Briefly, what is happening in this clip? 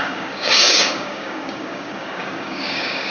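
A woman's sudden loud vocal burst, falling in pitch.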